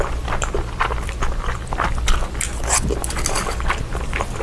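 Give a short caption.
Close-miked eating of kimchi stew with glass noodles: wet chewing and small clicking mouth sounds.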